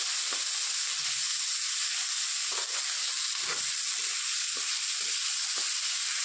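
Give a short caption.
Onions, tomato and ginger sizzling steadily in hot oil in a kadhai. A metal ladle scrapes and knocks against the pan at irregular intervals as the mixture is stirred.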